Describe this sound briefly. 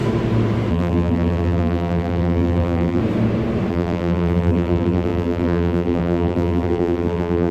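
Subway train rumbling through the station, heard from the stairs and passageway.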